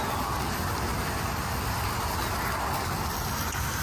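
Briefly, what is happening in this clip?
Steady outdoor background noise with a low, fluctuating rumble and no distinct events.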